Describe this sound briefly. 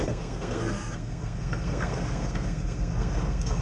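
Off-road 4x4 engines running and revving at low speed while crawling over rock, in several short clips that cut off abruptly between them.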